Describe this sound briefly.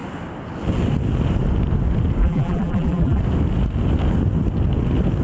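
Wind buffeting the microphone of a camera on a paraglider in flight.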